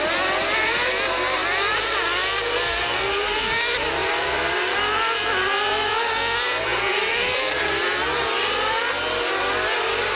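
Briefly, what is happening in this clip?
Several racing engines revving up and down at once, their pitches rising and falling over one another as the cars race.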